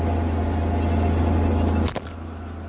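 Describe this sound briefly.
Farm tractor engine running steadily as it drives across the field, picked up close from the hood near the exhaust stack.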